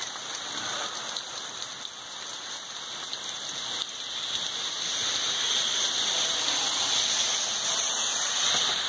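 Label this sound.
rain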